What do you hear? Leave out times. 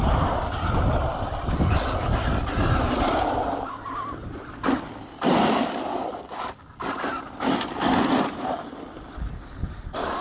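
Arrma Mojave 8S brushless electric RC desert truck driving on asphalt: its motor and drivetrain whir and swell and fade with the throttle, with tyre noise on the pavement.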